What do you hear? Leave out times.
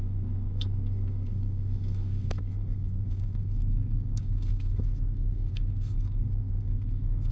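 Steady low drone of a car's engine idling, heard inside the cabin, with faint clicks and smacks of a man chewing a burger scattered through it.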